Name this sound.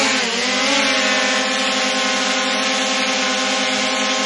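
drone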